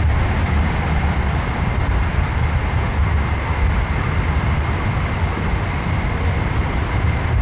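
Steady night-time outdoor ambience: a constant hiss and low rumble with a continuous thin high-pitched tone held unbroken throughout.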